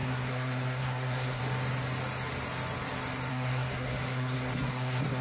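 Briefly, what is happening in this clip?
Large kitchen knife dicing onion on a cutting board.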